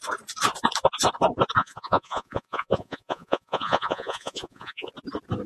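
Papery garlic skins crackling and rustling in quick, irregular bursts as raw garlic cloves are peeled by hand close to the microphone.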